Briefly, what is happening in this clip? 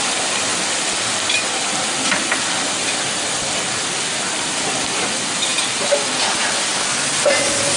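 Meat slices sizzling in oil on a steel teppanyaki griddle, a steady hiss, with a few sharp clicks of a metal spatula on the plate.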